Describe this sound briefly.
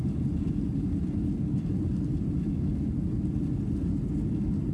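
Cabin noise of a Boeing 737 airliner climbing out after takeoff: a loud, steady low rumble of jet engines at climb thrust and rushing air, heard from a window seat.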